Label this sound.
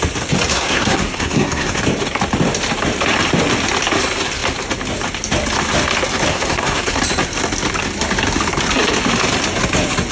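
concrete pump hose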